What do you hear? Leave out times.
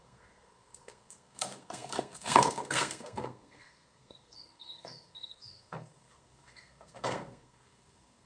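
Irregular clicks, knocks and scrabbling of a red squirrel handling a walnut and nudging a light plastic tub on a windowsill.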